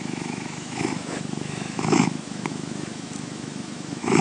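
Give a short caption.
Domestic cat purring quietly and steadily.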